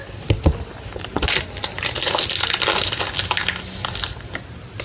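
Foil wrapper of a trading-card pack being crinkled and torn, a dense rustling from about two seconds in that fades after about three and a half seconds, with a few sharp clicks before it.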